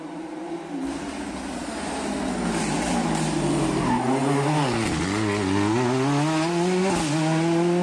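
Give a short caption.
Rally car engine approaching, growing louder.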